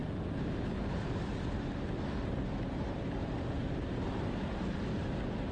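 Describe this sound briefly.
Snowmobile engine running under way.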